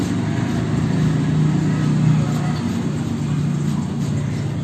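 A steady low hum, with faint scratching of a felt-tip sketch pen colouring on paper.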